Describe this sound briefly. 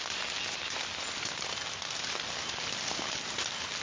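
Rain falling steadily: a continuous hiss with many sharp, irregular drop ticks.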